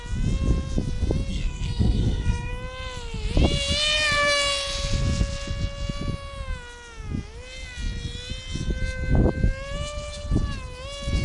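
Electric motor and propeller of a small flying-wing model aircraft buzzing in flight, its pitch dipping and rising a few times. Strong wind gusts buffet the microphone with a heavy rumble throughout.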